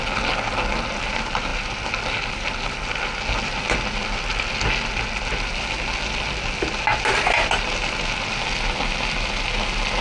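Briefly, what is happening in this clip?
Sesbania flowers bubbling in a little water in a steel wok, a faint steady sizzle.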